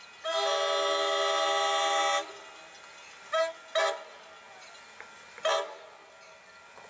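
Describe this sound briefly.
Approaching train's air horn blowing a series of chord blasts.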